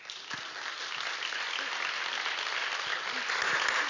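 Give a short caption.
Audience applause in a hall.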